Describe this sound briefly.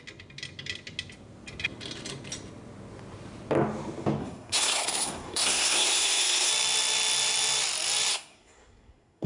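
Cordless ratchet running in bursts as it unscrews the pressure-line fittings from a diesel particulate filter.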